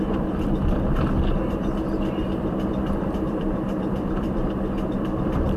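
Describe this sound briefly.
Car engine and road noise heard from inside the cabin while driving in town, a steady low hum.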